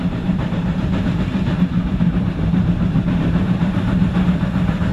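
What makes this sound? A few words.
steam locomotive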